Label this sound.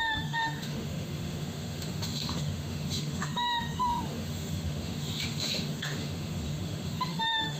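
monkey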